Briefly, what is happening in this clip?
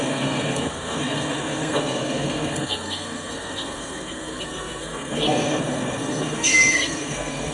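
Locomotive horn sounding four blasts.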